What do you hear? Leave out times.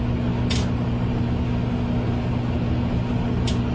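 Microwave oven switching on and running with a steady mains hum.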